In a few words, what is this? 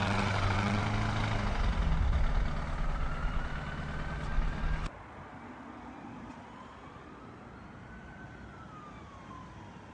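siren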